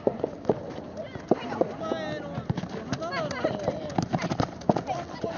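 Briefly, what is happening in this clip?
Children's voices shouting and calling across a youth soccer game, with frequent short knocks from feet striking the ball and running steps on a dirt pitch.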